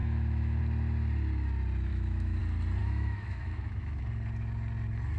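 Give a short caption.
Opel Vectra B estate's 2.5-litre V6 through a dual exhaust, revved and accelerating in rising and falling pulls.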